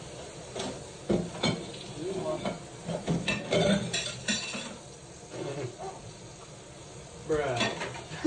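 Kitchen clatter: utensils clinking and scraping against pans and dishes, with a string of sharp clicks, over a steady frying sizzle.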